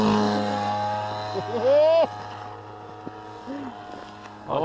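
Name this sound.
model plane engine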